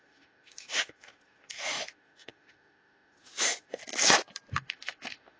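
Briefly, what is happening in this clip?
A Panini FIFA 365 foil sticker packet is torn open by hand. It makes a string of short crinkling, tearing rustles.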